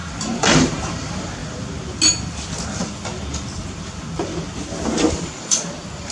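A handful of sharp knocks and clinks of hard objects being handled. The loudest comes about half a second in, and a ringing clink follows about two seconds in.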